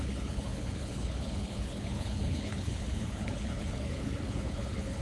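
Steady low outdoor rumble with a faint hiss over it and no distinct events.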